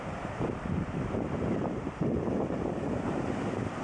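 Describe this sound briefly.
Surf breaking and washing onto a beach, with wind buffeting the camera microphone in a continuous low rumble.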